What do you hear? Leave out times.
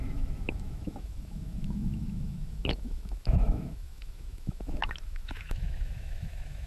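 Underwater sound through a camera housing.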